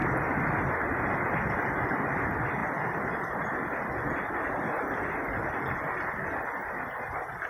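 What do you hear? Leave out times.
Heavy rain falling steadily, a loud, even hiss of rain with no breaks.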